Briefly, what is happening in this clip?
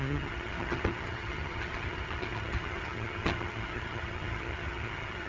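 Computer keyboard and mouse clicks, scattered and light.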